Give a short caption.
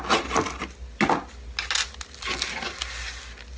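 Packing tape pulled off its roll in a few short, crackly rips.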